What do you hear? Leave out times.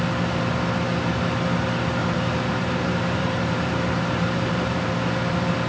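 Microwave oven running with a steady hum.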